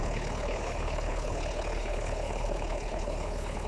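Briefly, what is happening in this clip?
McCormick International D-432 tractor's diesel engine idling steadily.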